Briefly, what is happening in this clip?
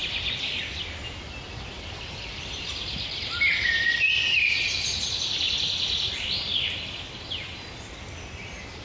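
Eurasian blackbird singing.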